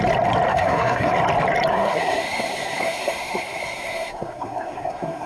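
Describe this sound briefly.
Scuba diver breathing through a regulator underwater.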